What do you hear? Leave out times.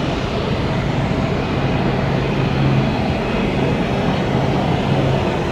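Jet airliner engines running steadily at an airport, a constant rushing hum with a faint high whine.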